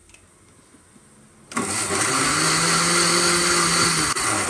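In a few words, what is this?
blender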